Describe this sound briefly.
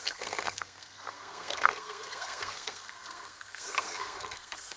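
Electric drivetrain of an RC scale crawler heard through its onboard camera as it crawls over rocks and roots: a steady thin whine with a few rising and falling revs, and scattered knocks and clatter from the chassis and tyres.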